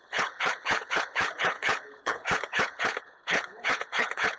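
A rapid run of sharp knocks or clicks, about four a second, in short strings broken by brief pauses.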